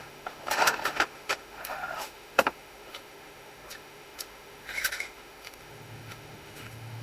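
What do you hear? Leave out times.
Close-up eating sounds: metal chopsticks and spoon clicking and scraping against a plastic food container.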